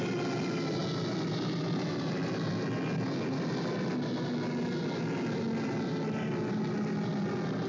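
A steady droning hum over a rushing noise, with many overtones that slowly fall in pitch.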